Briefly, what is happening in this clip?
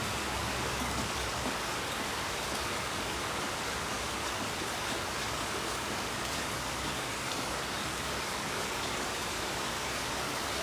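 Steady rain falling on paving and roofs, an even, unbroken hiss.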